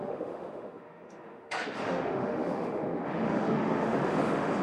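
Outdoor city street noise that fades down, then cuts back in abruptly and louder a little under one and a half seconds in, with a sharp onset, as a new stretch of street sound begins.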